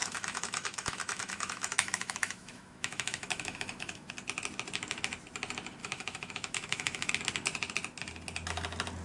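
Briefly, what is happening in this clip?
Fast typing on a Razer BlackWidow mechanical keyboard with Kailh Orange switches.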